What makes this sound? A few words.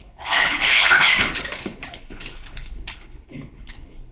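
parrot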